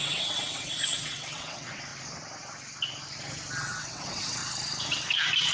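Outdoor wildlife ambience of insects and birds: a steady high trill that fades out about a second in, then a brief cluster of short chirps a little before the end.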